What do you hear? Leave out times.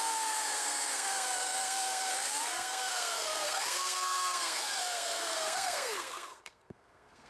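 Ryobi 40V HP brushless battery chainsaw cutting through a log. Its electric whine drops in pitch as the chain bites and climbs again as the load eases.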